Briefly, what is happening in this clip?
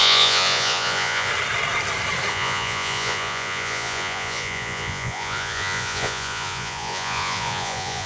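Whine of scale RC crawler trucks' electric motors and geared drivetrains, the pitch wavering up and down with the throttle.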